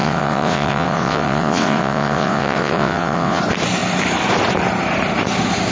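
A motor vehicle's engine hums steadily and fades out near the end, with a few sharp knocks about two and a half, three and a half and four and a half seconds in.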